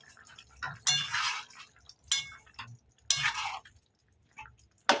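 Metal spatula stirring a thick okra and potato curry in a metal pan: a few wet scraping strokes against the pan, then a sharp clink about four and a half seconds in.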